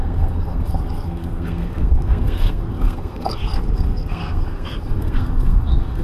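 A dog whining and yipping, several short high whines around the middle, over a constant low rumble of wind on the microphone.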